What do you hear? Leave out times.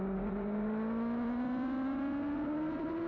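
2012 Yamaha R6's inline-four engine running hard at high revs, with wind rush.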